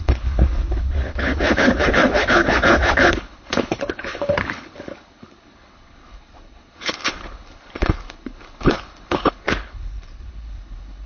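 A run of quick, rhythmic scraping strokes lasting about two seconds, then a sharp click, and three loud sharp clicks close together near the end.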